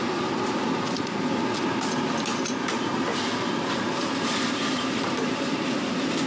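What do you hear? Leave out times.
Busy food-stall kitchen ambience: a steady background din with scattered clinks and knocks of utensils and dishes.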